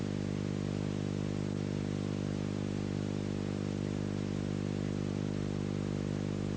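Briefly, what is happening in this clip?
Steady electrical hum with a stack of unchanging overtones, over an even hiss, at a constant level. No other sound.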